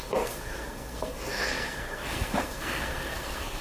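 Knife cutting raw chicken breast on a plastic cutting board: a light tap of the blade on the board about a third of a second in, then a couple of fainter ticks over low room noise.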